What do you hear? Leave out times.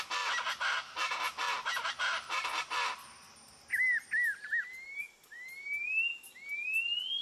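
Chaco chachalacas calling in a loud, harsh, rhythmic chorus.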